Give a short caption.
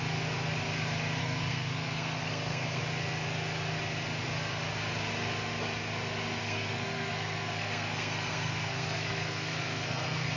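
Motorboat engine running steadily under way, a constant drone mixed with the rush of water against the hull, heard from inside the helm cabin.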